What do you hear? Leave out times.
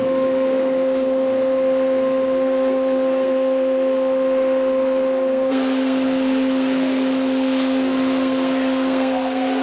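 Steady machinery hum aboard a fishing vessel, a constant low tone with a higher overtone.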